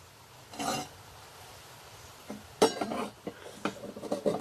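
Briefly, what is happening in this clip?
Steel car wheels being handled and set down on a wooden workbench: a series of separate clanks and knocks, some ringing briefly, in clusters with quiet gaps between.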